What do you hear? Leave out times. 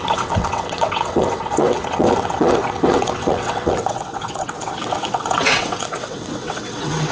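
Keurig K-Cafe single-serve brewer pumping hot water through a K-Cup and pouring a thin stream of coffee into a glass mug, brewing a 6-ounce cup.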